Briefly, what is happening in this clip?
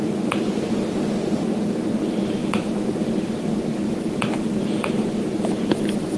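Stylus tapping on the touchscreen of a Compaq iPaq H3760 PDA: about seven short, sharp taps at irregular intervals, with a faint steady hum underneath.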